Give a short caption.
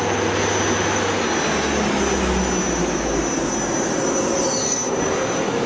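Femco HL25N CNC turning center running a spindle program: a steady electric whine from the spindle drive, with several held tones.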